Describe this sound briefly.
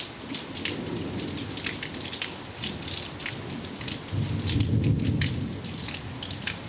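Thunderstorm: rain falling with many separate drops striking close by, and thunder rumbling in several rolls.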